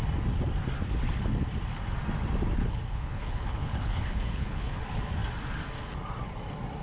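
Wind buffeting the microphone aboard a small boat at sea: a steady low rumble that eases a little in the second half.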